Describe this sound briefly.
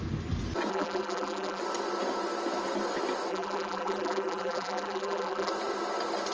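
A kitchen appliance motor runs steadily.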